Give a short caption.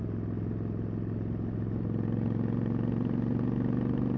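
Triumph Scrambler 1200 XC's 1200 cc parallel-twin engine under way, its note climbing slowly as the bike accelerates.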